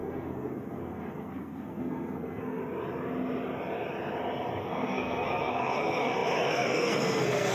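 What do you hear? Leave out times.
Electric ducted-fan jet model (JETFAN-120 PRO fan on a HET Typhoon motor) in flight: a whine and rush of air from the fan.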